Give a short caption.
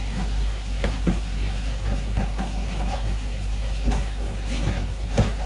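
Scattered light clicks and knocks of plastic parts being handled as a hydroponic pump's feed tube is fitted and threaded through its plastic reservoir, over a steady low hum.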